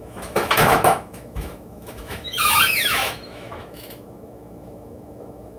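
Stainless French-door refrigerator being shut: a loud knock and clatter about half a second in, then a squeak that falls in pitch about two and a half seconds in.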